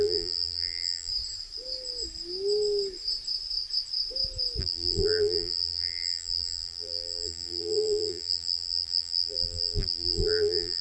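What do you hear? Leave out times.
Black-naped fruit dove calling.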